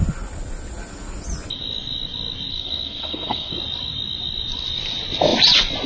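Insects trilling steadily in the background; about five and a half seconds in, a sudden loud splash at the water's surface as a snakehead (haruan) strikes a soft frog lure.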